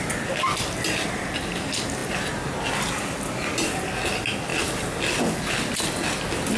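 Eating rice by hand from a stainless steel plate: fingers mixing rice with fried water lily stems, with scattered light clicks of the fingers against the plate, and chewing.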